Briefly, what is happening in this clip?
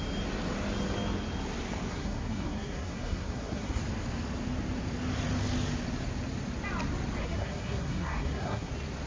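Steady city road traffic: a continuous rumble of passing cars and buses.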